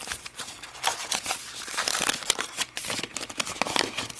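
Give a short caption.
A keyboard cover's retail packaging being ripped open and handled by hand: irregular rustling and crinkling with small tearing clicks as the cover is pulled out.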